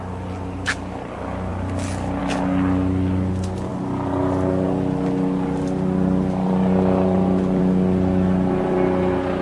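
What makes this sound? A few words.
engine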